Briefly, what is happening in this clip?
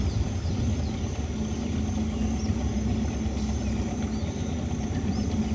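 A small boat's outboard motor running steadily at low speed with a constant low hum, under a thin steady high-pitched drone.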